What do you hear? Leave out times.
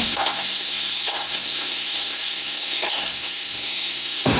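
Squid pieces sizzling in a nonstick frying pan as the deglazing wine cooks off, with a few knocks and scrapes as the squid is stirred in the pan.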